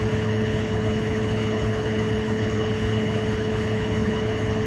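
Steady background hum and hiss, with a few held tones that do not change. No other event stands out.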